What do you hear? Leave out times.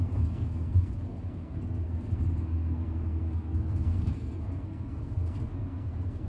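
Engine and road noise heard from inside a moving road vehicle: a steady low rumble.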